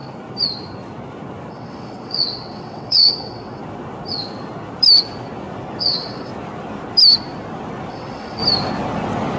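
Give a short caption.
A fledgling wren gives short, sharp chip calls, each sliding slightly downward.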